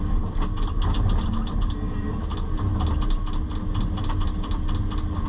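Excavator's diesel engine running steadily, with a quick run of clicks and rattles between about a half and three and a half seconds in.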